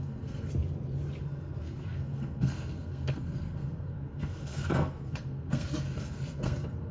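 Kitchen counter clatter: scattered short knocks and clicks of jars, lids and utensils being handled, the loudest about five seconds in, over a steady low hum.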